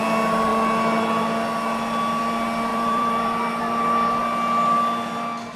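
Leaf blower switched on suddenly and running at a steady pitch: a constant whine over a rush of air.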